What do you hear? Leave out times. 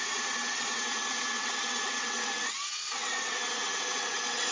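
Electric chainsaw in a homemade chainsaw mill cutting lengthwise through a log, its motor and chain running with a steady whine.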